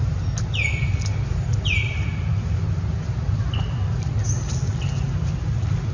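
Two high animal calls, each sliding down in pitch and lasting under a second, about a second apart, followed by a few short high chirps, over a steady low rumble.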